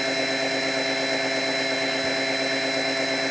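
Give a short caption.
Metal lathe running steadily, its motor and gearing giving a constant whine made of several fixed tones.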